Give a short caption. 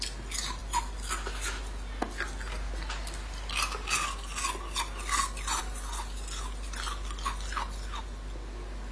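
Hard ice cubes being bitten and chewed: dense, sharp crunching and cracking in spells, with a couple of brief lulls. A steady low hum runs underneath.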